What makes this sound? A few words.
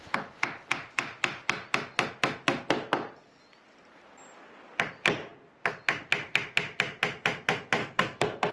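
hand tool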